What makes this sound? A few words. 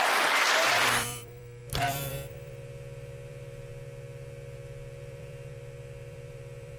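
applause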